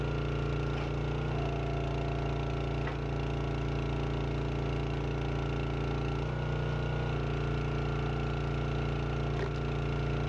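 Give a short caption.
Gas engine of a 27-ton Champion hydraulic log splitter running steadily while splitting firewood rounds. Its tone changes several times as the hydraulic ram takes and releases load.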